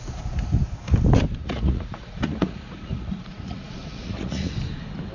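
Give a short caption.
Low rumble of wind on the microphone, broken by a few knocks and scrapes as a small plastic kayak moves on a plastic dock launch ramp.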